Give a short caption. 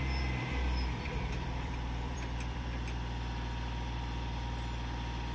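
John Deere tractor diesel engines running as one tractor pulls the other out of the soft field, the engine pitch rising and falling as they are revved under load.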